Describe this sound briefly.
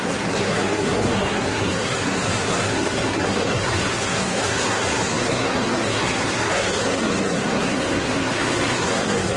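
Double-stack intermodal freight cars rolling past at speed: a steady loud rumble and clatter of steel wheels on rail.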